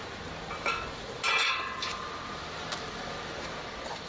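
Steel line-array hanging frame clanking against the speaker cabinet as it is fitted on: a light knock about a second in, then a louder ringing metal clank, followed by a few faint ticks.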